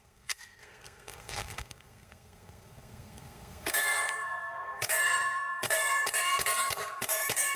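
Suppressed Taurus TX22 .22 LR pistol firing a rapid string of about a dozen shots, starting about three and a half seconds in, each hit answered by the metallic ring of steel targets, which rings on between shots. Before the string, a few clicks and knocks of the pistol being handled.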